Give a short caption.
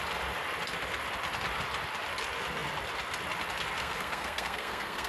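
H0-scale model trains running on the layout's track: a steady rolling rattle of small metal wheels on the rails.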